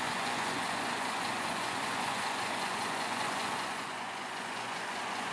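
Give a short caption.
Scania K230UB double-deck bus's diesel engine idling steadily.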